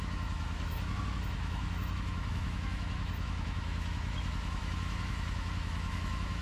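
Motorcycle engine running steadily at low speed as the bike rolls slowly in traffic, heard from a mount on the bike itself.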